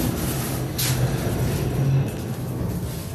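Kone traction elevator car at a floor: two sharp clicks about a second apart, over a low hum that dies away a little past two seconds in.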